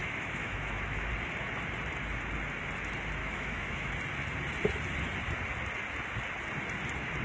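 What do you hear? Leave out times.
Steady rain falling on surfaces.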